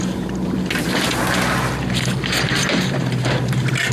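Steady drone of a propeller plane's engines heard inside the cabin. A brief hiss about a second in, and a few sharp knocks of things being handled, the loudest near the end.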